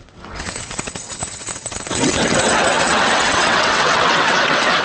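Studio audience applause on a sitcom soundtrack: scattered claps about half a second in that build into steady, dense clapping by about two seconds.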